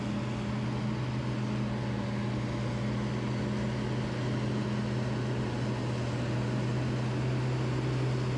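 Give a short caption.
Heavy farm-machinery engine running steadily under load.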